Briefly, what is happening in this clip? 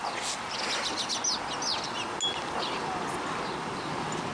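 Small birds chirping in short clusters over a steady outdoor background noise.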